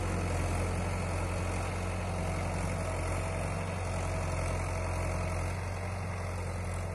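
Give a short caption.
Diesel tractor engine running steadily under load as it pulls a tine cultivator through ploughed soil, a low, even drone.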